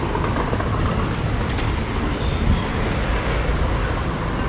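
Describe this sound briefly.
City street sound dominated by a steady vehicle rumble.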